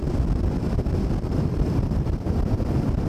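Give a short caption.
Steady low rumble of engine, tyre and wind noise heard from inside a 1999 Honda Civic driving at speed.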